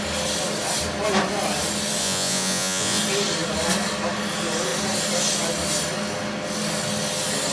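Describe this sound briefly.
Wood lathe running while a turning tool roughs a square wooden blank round.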